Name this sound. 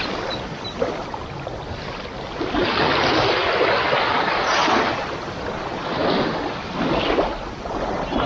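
water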